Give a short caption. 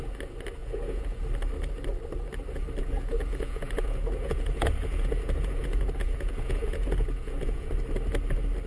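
Steady wind rumble on the microphone and water sloshing against a small boat's hull in a moderate chop.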